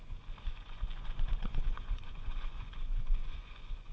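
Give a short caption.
Mountain bike riding fast over dirt singletrack: steady rumble and rattle from the tyres and bike over the rough trail, with a few sharper knocks, mixed with wind on the camera microphone.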